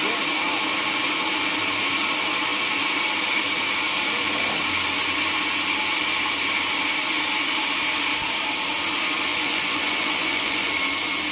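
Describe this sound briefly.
Band sawmill running and cutting through a teak log: a steady, dense whine and hiss of the blade in the wood, with the machine's drive running underneath.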